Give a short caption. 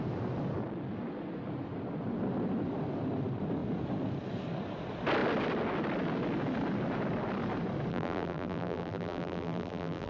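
Stormy sea: steady wind and rough waves.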